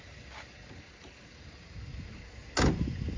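The front door of a Mazda seven-seat minivan being shut once, a single sharp slam about two and a half seconds in.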